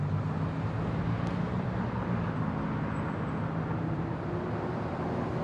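Steady road traffic noise from an expressway: a continuous wash of tyres with a low engine hum.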